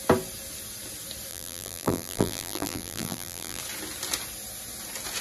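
Pumpkin seeds being tipped from a cloth dish towel onto a parchment-lined baking pan. There are a few soft knocks and paper and cloth rustles over a steady hiss.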